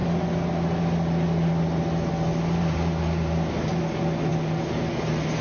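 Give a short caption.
Diesel bus engine and road noise heard from inside the moving bus.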